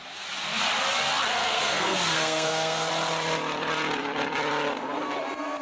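Rally car engine approaching at high revs, held flat out for a few seconds, its note dropping in pitch about five seconds in.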